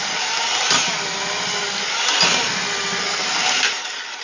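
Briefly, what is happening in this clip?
Bosch hand mixer running with dough hooks, kneading a stiff rye and wheat bread dough in a glass bowl: a steady motor whine with a few clicks of the hooks against the bowl.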